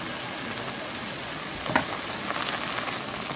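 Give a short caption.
A Cavalier King Charles spaniel panting.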